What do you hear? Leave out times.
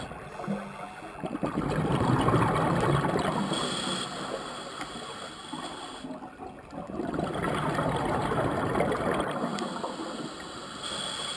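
Scuba diver breathing through a regulator underwater.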